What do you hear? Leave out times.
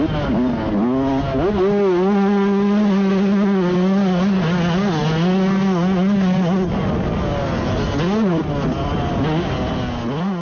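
Motocross bike engine heard from the rider's onboard camera, held at high revs on the throttle with its pitch dropping and rising again several times as the rider shuts off and picks the throttle back up, over a rough low rush.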